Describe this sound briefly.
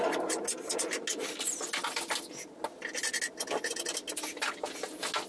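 Scattered light clicks, taps and scrapes of wood and small objects being handled on a workbench.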